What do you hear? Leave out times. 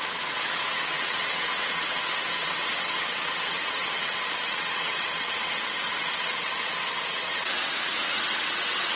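Electric drill motor driving an ER20 collet milling spindle, running with a steady high whine. Its speed is set through an AC variable voltage regulator.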